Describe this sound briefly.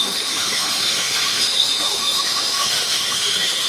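Band saw running steadily while blocks of wood are fed through its blade and cut.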